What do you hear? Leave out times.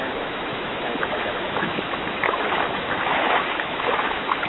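Shallow pond water lapping and sloshing right at the microphone: a steady wash with irregular small splashes.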